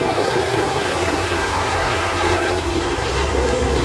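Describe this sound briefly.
Diesel freight locomotive's multi-note air horn sounding several long blasts, each a held chord, over the steady low rumble of the train.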